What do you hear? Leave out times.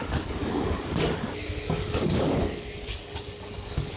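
Knocks, clunks and scrapes of car interior parts being handled and pulled out.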